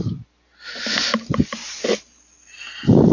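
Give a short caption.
A man's voice close to the microphone.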